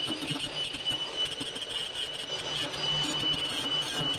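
Cordless Ridgid angle grinder with a cutoff wheel grinding along the edge of a thin sheet-metal plate: a steady high whine over a harsh grinding rasp. Near the end the wheel comes off the metal and spins freely.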